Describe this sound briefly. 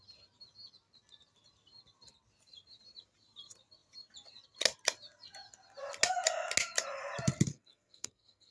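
A handheld office stapler clicking shut through folded banana leaves, with the stiff leaves rustling as they are handled, in two spells.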